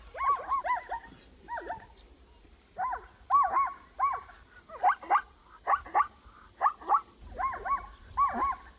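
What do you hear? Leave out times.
Zebras barking.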